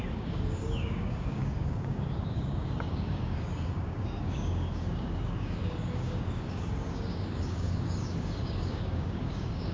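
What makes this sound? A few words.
birds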